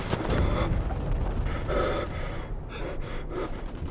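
A wounded man's heavy, pained gasping breaths, a few separate gasps.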